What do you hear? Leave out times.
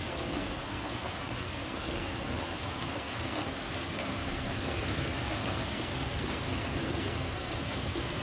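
Heavy rain heard from inside a small shelter: a steady hiss with many single drops ticking.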